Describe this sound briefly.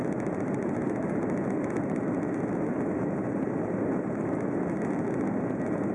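Steady cabin noise inside a Boeing 737-800 moving along the runway, with its CFM56-7B jet engines running and heard through the fuselage near the wing.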